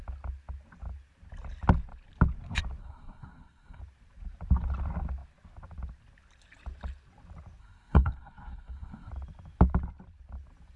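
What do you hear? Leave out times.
Canoe being paddled.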